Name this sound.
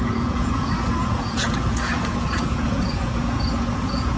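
cricket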